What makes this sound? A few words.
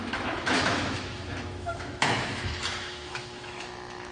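handling noise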